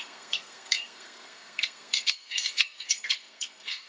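Steel bars levering the number two main bearing cap off a 5.3 LS V8 block: a run of irregular, sharp metal clinks and scrapes with short ringing, coming thickest about halfway through.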